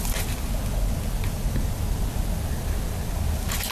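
A few soft clicks and taps of a tarot deck being handled and shuffled by hand, over a steady low room hum.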